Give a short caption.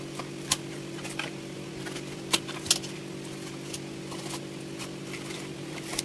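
Scattered short clicks, taps and scrapes of a triggerfish being skinned and cleaned by hand and knife on a wooden chopping block.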